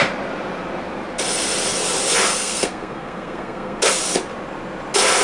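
Tippmann TIPX CO2 paintball-style pistol: a short click, then a hiss of gas for about a second and a half, then two sharp shots about a second apart. The CO2 cartridge has not been pierced properly, so the gun is shooting weak, at about 199 fps.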